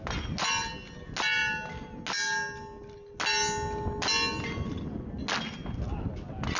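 Gunshots at steel targets: about nine sharp cracks at uneven intervals, each followed by the clang and ring of a struck steel plate.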